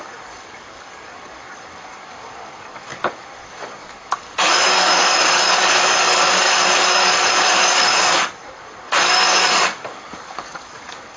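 Flexshaft drain-cleaning machine's motor spinning its cable in a clogged kitchen drain pipe: it runs steadily with a high whine for about four seconds, stops briefly, then runs again for under a second. Before it starts there are only a few faint clicks.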